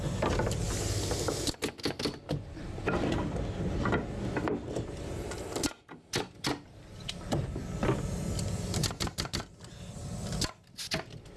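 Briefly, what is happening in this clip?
Pneumatic framing nailer firing nails through wood plates into studs, sharp shots coming in quick runs, with the knock of lumber being handled, over a steady low rumble.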